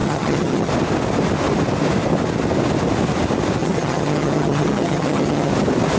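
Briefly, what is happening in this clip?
Steady in-cabin drone of a Lotus Elan M100 at speed: four-cylinder engine noise blended with heavy wind and road noise, holding an even level.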